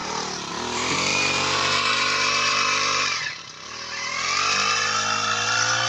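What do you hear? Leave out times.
Small two-stroke engine of a backpack power sprayer (mist blower) running.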